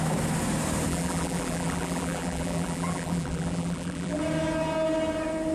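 Class 166 Turbo diesel multiple unit approaching out of a tunnel, its engine and wheels making a steady rumble. A single-pitch horn blast of nearly two seconds sounds near the end.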